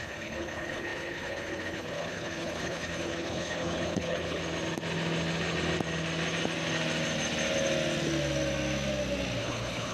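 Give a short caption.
Mitsubishi Colt Diesel dump truck's diesel engine running as the truck drives along a dirt track, its note stepping up and down in pitch.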